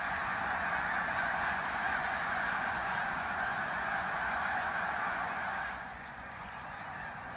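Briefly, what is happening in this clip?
A huge flock of snow geese calling: a dense, continuous din of countless overlapping honks.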